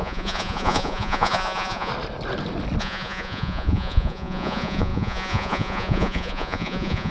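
Mountain bike riding fast down a gravelly dirt trail: steady wind rush on the camera microphone, with the tyres crunching over loose stones and the bike rattling over bumps.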